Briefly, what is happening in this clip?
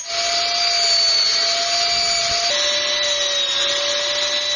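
Electric belt sander running with a steady motor whine while the edge of a leather sheath is sanded against the belt.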